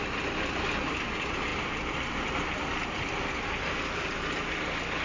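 Tractor-powered wheat thresher running, belt-driven from the tractor: a loud, steady mechanical din of the threshing machine mixed with the tractor engine.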